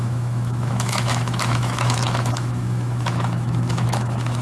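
Clear plastic bag of yarn skeins crinkling as it is handled, a scatter of short crackles, with a steady low hum underneath.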